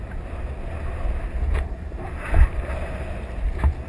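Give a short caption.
Mountain bike riding a dirt singletrack: wind rushing over the microphone and tyres rolling over dirt and leaf litter, with scattered knocks and rattles from bumps in the trail.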